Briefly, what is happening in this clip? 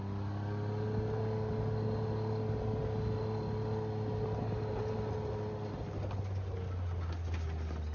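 Side-by-side utility vehicle's engine driving off across rough ground.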